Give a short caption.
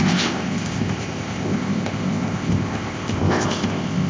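Prusa i3 RepRap 3D printer running mid-print: its stepper motors hum in low tones that shift and break off as the print head moves.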